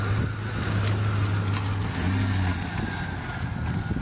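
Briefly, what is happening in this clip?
A 2008 Ford F150's 4.6-litre V8 running while the pickup is driven, its engine note swelling and easing off.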